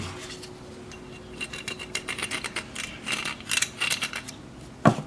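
A thin steel pick scraping and ticking in the rusty groove inside a brake master cylinder's bore, digging rust out: a quick run of small metallic scratches and clicks. Two louder knocks come near the end.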